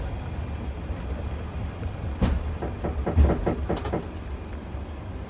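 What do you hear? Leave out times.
Asa Kaigan Railway DMV, a bus-based dual-mode vehicle, running on rails in rail mode, heard from inside the cabin: a steady low engine drone with irregular knocks and clatter from the track.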